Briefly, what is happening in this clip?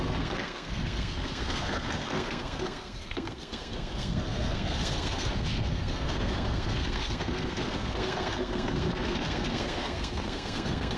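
Riding noise from an electric mountain bike descending a wet trail: wind rushing over the microphone, with tyre noise and rattle from the bike.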